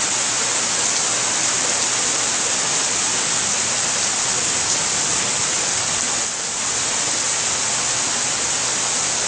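Steady rain from a thunderstorm falling, an even hiss that does not let up.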